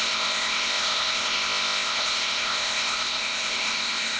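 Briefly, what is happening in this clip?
Home-built tool and cutter grinder running, its grinding wheel steadily grinding a tool held against it: a constant motor hum under a continuous rasping grind.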